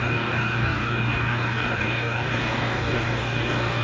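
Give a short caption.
An engine running steadily at a constant pitch, with a thin high whine above the low hum.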